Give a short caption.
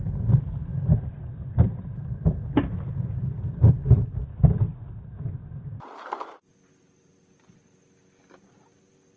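Skateboard wheels rolling over pavement: a steady low rumble broken by sharp clacks.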